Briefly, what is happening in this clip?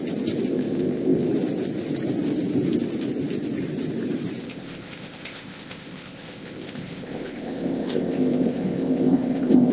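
Steady heavy rain hissing, with rolling thunder rumbling in several long swells.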